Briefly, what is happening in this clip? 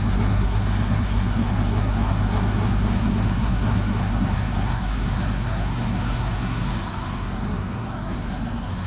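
Hino dump truck's diesel engine running steadily as it backs in and raises its tipper bed to dump soil.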